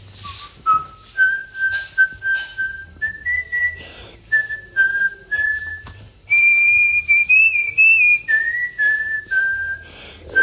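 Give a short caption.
A person whistling a slow tune, one clear note at a time, stepping up and down between held notes. A steady high insect drone runs behind it, with a few scattered clicks and knocks.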